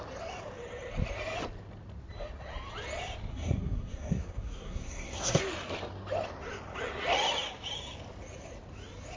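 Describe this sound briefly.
Schumacher CAT SX2 electric 4WD RC buggy driving on grass, its motor and gears whining and rising and falling in pitch as it speeds up and slows, with several sharp knocks as it bounces.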